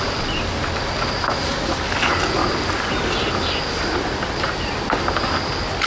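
Rural outdoor ambience under a tree: a faint, high, on-and-off insect drone, with a few sharp clicks or snaps, one about a second in and another about four and a half seconds in.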